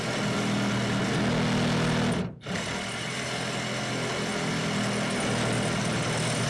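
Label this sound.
power tool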